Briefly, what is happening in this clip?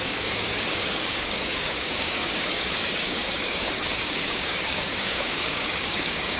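Steady rushing of water from a waterfall and a rocky stream pouring over and around boulders.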